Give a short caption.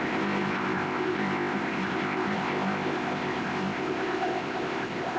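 Vitamix Professional Series 500 blender's 2-peak-horsepower motor running steadily at speed, its blades churning a foaming liquid in the jar: a loud, even whir over a steady hum.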